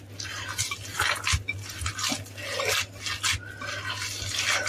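Hands kneading a raw minced-chicken köfte mixture with chopped onion, parsley and breadcrumbs in a glass bowl: faint, irregular squishing with light clicks.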